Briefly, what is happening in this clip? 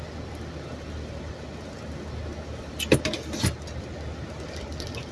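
Steady low drone of a car driving, heard from inside the cabin, with the hiss of tyres on a wet road.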